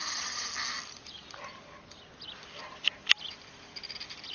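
Fishing reel buzzing for about the first second while a hooked pike fights at the surface, then a few short pitched sounds and two sharp clicks about three seconds in.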